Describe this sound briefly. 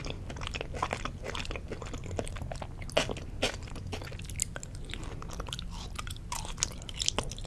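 Close-miked chewing of soft, soy-sauce-marinated raw salmon sashimi: irregular wet mouth clicks and smacks.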